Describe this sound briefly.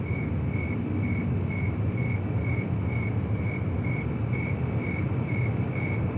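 Steady street traffic rumble.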